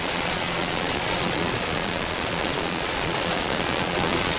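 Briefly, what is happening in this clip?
Hurricane-force wind and heavy rain.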